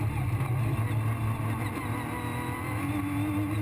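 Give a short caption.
Rally car engine driven hard, heard from inside the cockpit, with the revs rising and falling as the car is driven along the stage, and a couple of short dips in loudness.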